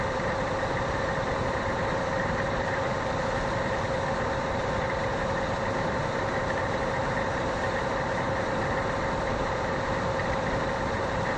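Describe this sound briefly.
Steady road and engine noise of a car cruising on a highway, heard from inside the car, with a constant mid-pitched hum over it.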